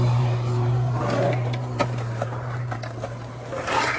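Skateboard wheels rolling through a concrete bowl, a steady low rumble, with a sharp knock about two seconds in.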